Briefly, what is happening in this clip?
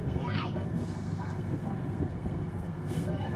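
Glacier tour bus's engine running at idle, a steady low hum, with passengers' voices chattering in the cabin.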